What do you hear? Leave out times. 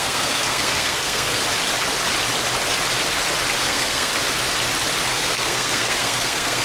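Heavy rain falling steadily, an even, unbroken hiss of countless drops with no thunder.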